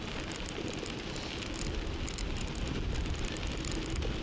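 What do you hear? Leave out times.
Wind buffeting a bike-mounted camera's microphone, over the rumble and rattle of a bicycle rolling along a packed sand path.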